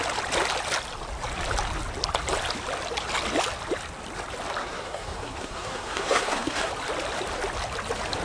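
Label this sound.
water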